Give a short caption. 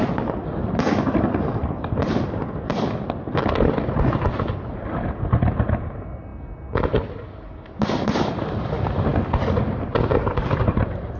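Aerial firework shells bursting in quick succession, each sharp report trailing off in an echo.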